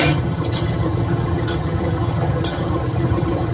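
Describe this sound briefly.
A metal spoon stirs and clinks against a stainless-steel saucepan of boiling sugar syrup.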